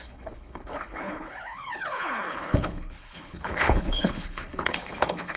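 A sliding door closing: a squeal that falls in pitch, then a heavy thud about two and a half seconds in. After that come irregular clicks and knocks, like window blind slats rattling as they are handled.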